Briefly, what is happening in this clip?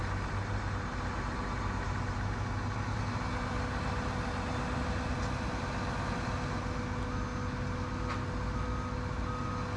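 Tractor engine running steadily.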